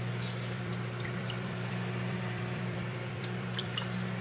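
Hands sloshing in a steel bowl of vitamin C dip and lifting out apricot halves, with faint drips and a few light ticks as the fruit is laid on a dehydrator's mesh tray. A steady low hum runs underneath.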